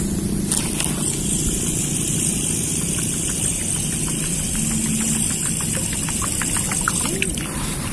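Fishing reel being wound in, a light, even ticking at about six a second, as a wooden jump-frog topwater lure is retrieved across the water. Two sharp clicks come about half a second in, over a steady low rumble.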